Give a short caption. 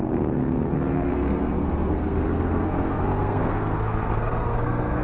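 Honda Rebel 1100 DCT's parallel-twin engine under way.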